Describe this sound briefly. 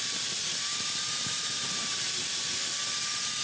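Electric angle grinder with a sanding disc running at speed with a steady high whine.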